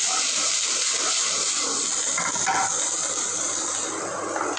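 Freshly added chopped onions, with garlic, ginger and green chilli, sizzling in hot oil in a frying pan as they are stirred. The sizzle gradually softens.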